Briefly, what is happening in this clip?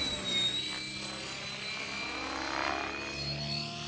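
Radio-controlled Kasama Srimok model helicopter in flight: its engine and rotor whine rises and falls in pitch as it manoeuvres and sweeps past.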